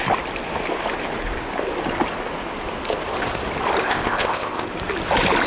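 Shallow stream running steadily over stones, with a few faint clicks and a louder spell of noise near the end.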